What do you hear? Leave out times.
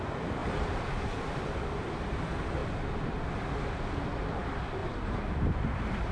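A raft tube rushing down a WhiteWater West Master Blaster water coaster, with water rushing and splashing around it through enclosed tubes and open flumes. Wind buffets the ride-mounted microphone throughout.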